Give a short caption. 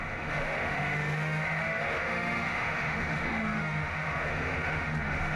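Air-cooled flat-six engine of a Porsche 911 SC Group 4 rally car heard from inside the cabin, revving up and dropping back again and again through gear changes as it is driven hard along a stage.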